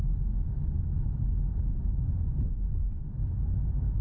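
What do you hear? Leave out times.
Car cabin road noise while driving: a loud, steady low rumble of tyres and engine.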